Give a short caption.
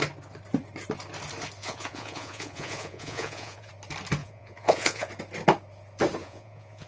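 Card box packaging being handled and opened: plastic wrap crinkling and tearing, with cardboard and plastic clicks and taps.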